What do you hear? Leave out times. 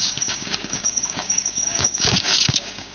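Kittens at play: a string of scuffs, taps and knocks.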